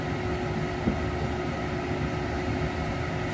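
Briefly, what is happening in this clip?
Steady kitchen hum with a hiss, from the stove and extractor running while a wok of fried rice vermicelli cooks.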